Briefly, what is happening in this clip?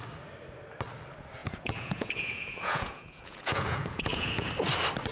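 Basketball dribbled hard on a hardwood gym floor, a run of sharp bounces.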